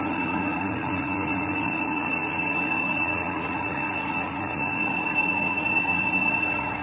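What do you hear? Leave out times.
Vacuum cleaner motor running continuously, pulling air through a homemade plastic-tub cyclone separator, with a steady hum and a thin high whistle.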